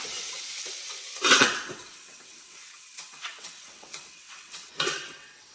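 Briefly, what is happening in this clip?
Onion-tomato masala sizzling in a stainless steel kadai.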